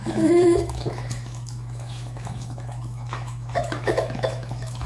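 French Bulldog–Boston Terrier mix licking whipped cream off a plastic spoon: soft wet licking and smacking clicks. A brief voice-like sound about half a second in and another near the end, over a steady low hum.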